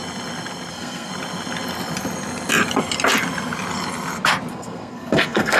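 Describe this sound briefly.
Jeweller's soldering torch flame hissing while hard silver solder is sweated onto a small sterling ring.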